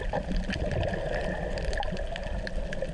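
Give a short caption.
Underwater ambience heard through a submerged camera: a steady muffled watery wash with scattered sharp clicks and pops.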